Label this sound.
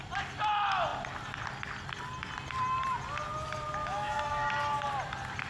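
shouting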